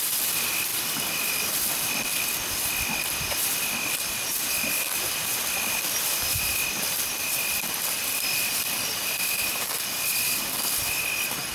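Night insects chirping in a steady, regular pulse, with a few short sharp snaps as a gaur crops grass.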